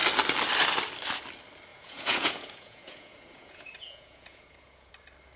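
Large leaves rustling and brushing close by, in a long burst at the start and a short one about two seconds in, then quieter with a few faint ticks.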